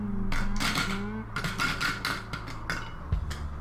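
A man humming a note for the first second or so, over a quick, irregular run of short clicks and scrapes that continues to near the end.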